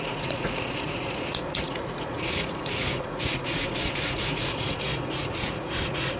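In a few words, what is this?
servo motor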